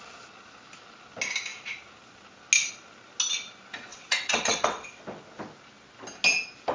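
Porcelain plates and metal spoons clinking as they are handled: a few sharp, ringing clinks with softer knocks between them.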